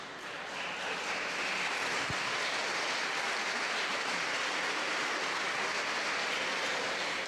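A congregation applauding: a steady patter of many hands clapping that swells about half a second in and eases off near the end.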